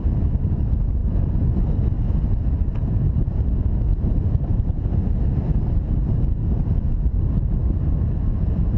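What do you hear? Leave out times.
Airflow buffeting the microphone of a camera mounted on a hang glider in flight: a steady, loud low rumble of wind.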